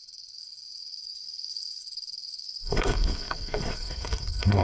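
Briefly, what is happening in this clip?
Crickets chirring: a steady high trill that fades in from silence.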